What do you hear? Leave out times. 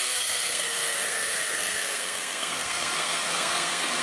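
Greenworks battery-powered electric chainsaw cutting through a thick log, a steady whine of motor and chain in the wood. Its pitch sags slowly as the motor labours under the load, and the saw felt like it was dying.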